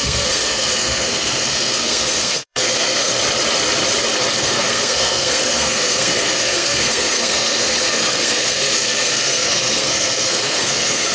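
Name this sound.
sizzling food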